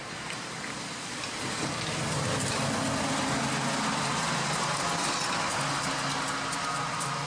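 A passing road vehicle: a rushing noise that swells over a couple of seconds and then slowly fades away. Two sharp clicks come at the very start.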